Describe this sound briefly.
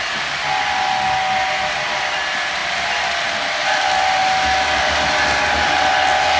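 The onboard sound decoder of an HO scale Bachmann NS 1066 heritage SD70ACe model diesel, playing through its small speaker.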